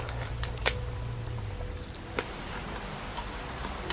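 Ladle and cooked mussel shells knocking against a cast-iron pot and a bowl as the mussels are ladled out: three sharp clicks about a second and a half apart, with fainter ticks between, over a steady low rumble.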